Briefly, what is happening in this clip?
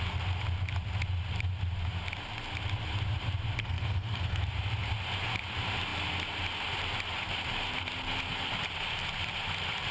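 2014 Ford Focus ST's 2.0-litre turbocharged four-cylinder engine running under load on a soaked track, with a steady hiss of tyre spray and rain.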